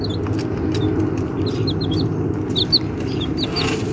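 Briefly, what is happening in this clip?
Baby chicks peeping in short high chirps while pecking feed from a plastic toy truck's cab, with scattered sharp taps, over a steady low hum.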